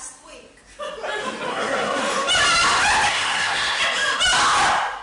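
Theatre audience laughing: a loud burst of laughter swells about a second in, holds for a few seconds and dies away near the end.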